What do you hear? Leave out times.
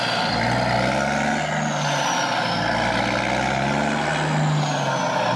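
Remote-control toy wheel loader working: a truck-like engine sound rising and falling in revs, with the thin whine of small electric motors gliding up and down.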